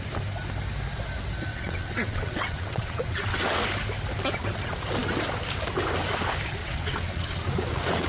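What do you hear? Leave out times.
Ducks and young chicks moving and feeding.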